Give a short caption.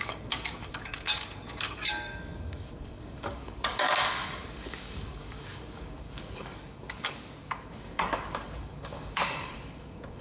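Irregular clicking and tapping of a hand tool working on the plastic and metal parts of a Canon imagePROGRAF TM-series plotter as it is taken apart.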